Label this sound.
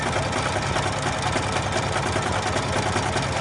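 embroidery machine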